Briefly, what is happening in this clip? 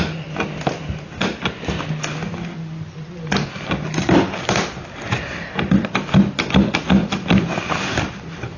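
Scissors being worked under plastic packing strapping on a cardboard box: irregular light clicks and taps.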